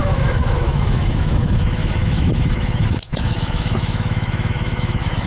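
Steady low rumble of wind and handling noise on a handheld microphone outdoors, with two sharp clicks about three seconds in.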